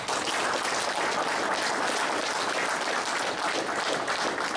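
Room audience applauding a plaque presentation, many people clapping steadily, tapering off near the end.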